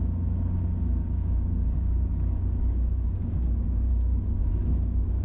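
Four-wheel drive driving along a rough dirt track: a steady, loud low rumble of engine and road, with a faint steady whine underneath.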